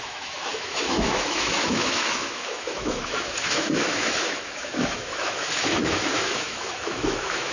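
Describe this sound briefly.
A swimmer doing butterfly stroke in a pool.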